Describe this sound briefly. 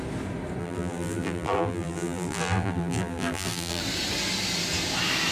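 LIRR M7 railcar toilet flushing: several sharp clunks, and two bursts of hissing water as the stainless-steel bowl is rinsed.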